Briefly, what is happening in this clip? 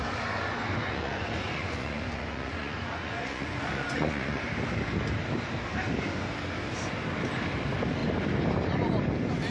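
A boat's engine running steadily, a low even hum under wind and sea noise.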